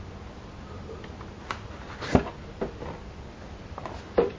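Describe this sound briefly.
Packaging being handled: a cardboard box and a translucent plastic case tapping and knocking as the case comes out of the box and the pieces are laid on a wooden table. There are a handful of scattered knocks.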